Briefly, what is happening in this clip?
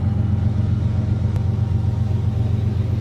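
Diesel locomotive air horn, a chord of several tones, sounding three long blasts for the grade crossing, the third a little shorter, over a steady low diesel engine rumble.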